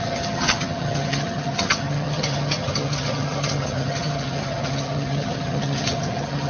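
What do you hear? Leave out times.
Toro Ultra electric leaf blower-vac running in vacuum mode, a steady whine from its motor and impeller over a rush of air, with frequent sharp clicks and cracks as dry leaves and sticks are sucked in and shredded.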